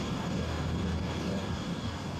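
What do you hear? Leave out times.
Interior noise of a PAZ 4234-04 city bus on the move: steady engine drone and road rumble.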